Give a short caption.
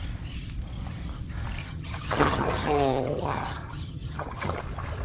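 Steady low rumble of wind on the microphone.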